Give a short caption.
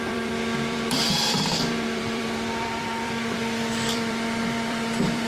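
Screws being taken out of a spot welder's sheet-metal case: a series of short bursts of tool and handling noise over a steady hum.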